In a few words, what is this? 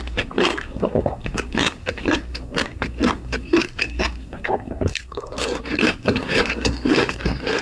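chewing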